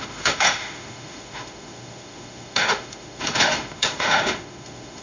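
Metal spoon clinking and scraping against frying pans: a few sharp clinks in the first second, then a string of short scraping strokes a few seconds in.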